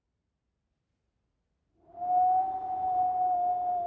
132 Wildwood Rd
My friend Dylan making a sound that sounds like wind or maybe a train
friend, train, Wind